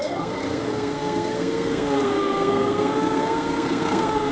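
EGO 56V Select Cut cordless lawn mower's motor and multi-blade deck starting up, its whine rising over the first half-second, then running steadily while cutting grass. It is making a funny noise that has her suspect it was not started properly.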